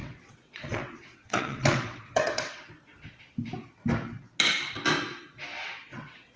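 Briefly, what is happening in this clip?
The can-opener blade of a 35–40-year-old Wenger Swiss Army knife is levered around the lid of a steel food can.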